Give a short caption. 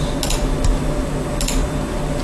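Computer keyboard keys and mouse buttons clicking sparsely and at irregular intervals, over a faint steady hum.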